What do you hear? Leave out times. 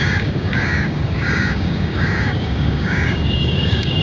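A bird calling over and over.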